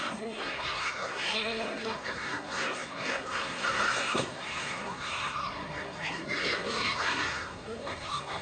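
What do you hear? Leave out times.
Many schoolchildren's voices chattering and calling out at once, a steady overlapping hubbub.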